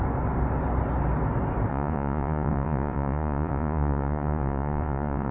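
Steady in-cabin driving noise of a Honda Fit Shuttle Hybrid under way in assist mode, with the petrol engine and electric motor driving together. It is an even low rumble of road, tyres and drivetrain.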